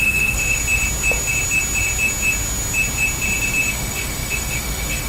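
EMF detector beeping a faint, high tone in an uneven run of short and longer beeps with short pauses, which the investigators take for Morse code.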